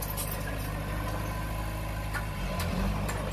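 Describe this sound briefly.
Bulldozer diesel engine running steadily at an even low pitch, easing up slightly now and then.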